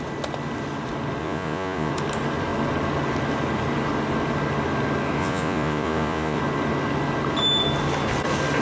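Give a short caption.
Steady whir of fans and machine hum with a few light clicks.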